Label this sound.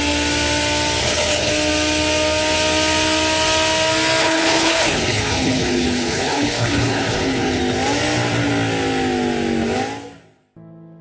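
car engine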